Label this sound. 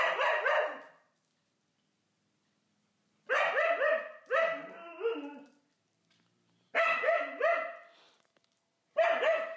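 dog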